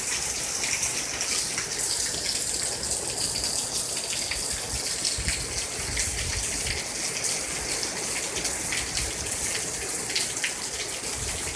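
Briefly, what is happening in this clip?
Heavy rain pouring down steadily, a dense, even hiss.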